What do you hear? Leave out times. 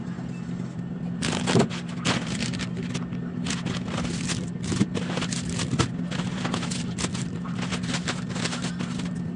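Plastic grocery packaging crinkling and rustling, with small knocks and taps as packs and jars are handled and set down on a table, over a steady low hum.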